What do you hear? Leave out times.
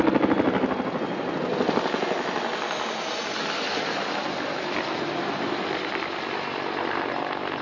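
Low-flying aircraft passing over.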